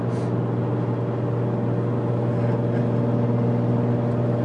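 Steady low drone of a car's engine and tyres, heard from inside the cabin while cruising at highway speed.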